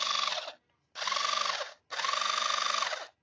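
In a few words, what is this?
cordless screwdriver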